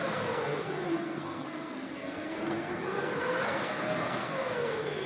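Amusement ride machinery whining, its pitch rising and falling in slow waves about every four seconds, over a steady rushing noise.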